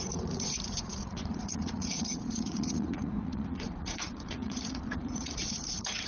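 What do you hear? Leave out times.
Keys jangling amid small clicks and rattles of handling inside a car.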